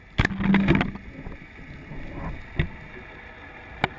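Underwater recording with a sudden cluster of loud, sharp clicks and knocks about half a second in, lasting about half a second. It is followed by softer scattered knocks and one more click near the end, over steady water hiss.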